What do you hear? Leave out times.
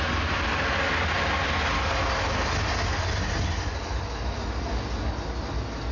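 Trains rolling past close by on the tracks alongside, their wheels and cars rumbling and clattering.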